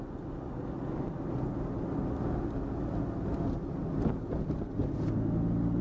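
Car engine and road noise heard from inside the cabin while driving, a steady low hum whose engine note grows a little stronger in the second half.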